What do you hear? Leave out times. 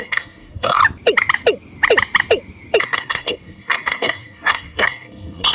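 Watercock and moorhen calling together in a bird-lure recording.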